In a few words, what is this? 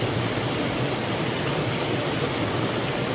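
running water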